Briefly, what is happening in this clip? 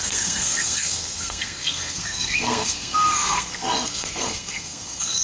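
Brahma chickens clucking in a loose run of short calls, with small birds chirping faintly in the background.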